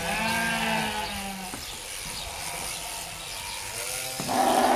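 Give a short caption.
A flock of sheep bleating, many voices overlapping and calling again and again, with a few louder bleats among them.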